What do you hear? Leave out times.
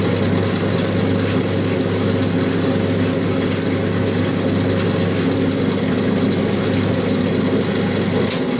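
Shoe finishing machine's rotating brush wheel running steadily, with a freshly stained leather outsole held against it to buff off the excess stain.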